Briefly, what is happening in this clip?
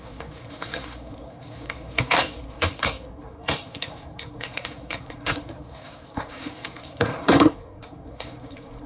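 Bubble wrap rustling and crinkling as it is folded by hand around a tin.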